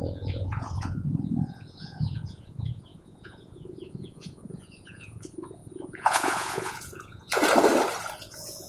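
Pond water splashing and churning as a hooked patin catfish thrashes at the surface, with two loud splashes about a second apart near the end. Birds chirp in the background.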